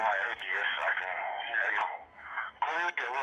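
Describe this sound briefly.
Another operator's voice replying over FM radio through a Yaesu FT5D handheld's speaker. It is narrow, tinny radio audio with no deep tones, answering a call for an audio check.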